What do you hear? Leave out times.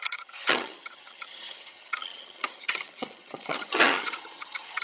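Handling noises of a plastic battery pack and cordless circular saw on a workbench: scattered clicks, knocks and scrapes.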